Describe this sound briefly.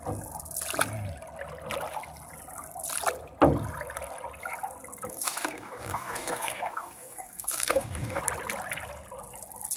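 Paddle strokes in lake water from a paddleboard.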